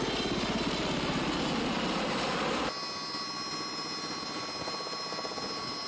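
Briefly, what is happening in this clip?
Several tandem-rotor CH-47 Chinook helicopters flying low overhead with sling loads: loud rotor and turbine noise, its pitch sliding up and down as they pass.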